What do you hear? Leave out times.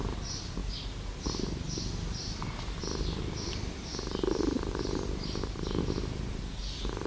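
Black-and-white cat purring steadily while being stroked.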